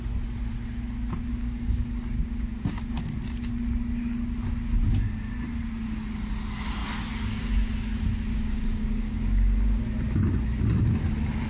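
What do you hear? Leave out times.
Dennis Elite 6 refuse lorry's engine running steadily while its Terberg bin lift raises and tips wheelie bins, with clattering and heavy knocks as bins strike the lift.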